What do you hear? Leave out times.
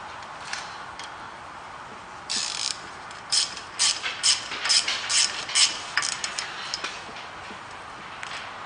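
Metal knocks and clicks as a new brake disc is seated on a van's rear hub, over a broad hiss in the first part.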